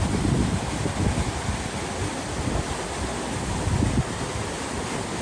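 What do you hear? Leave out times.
Wind blowing on the microphone: a steady rushing noise with irregular low gusts buffeting it.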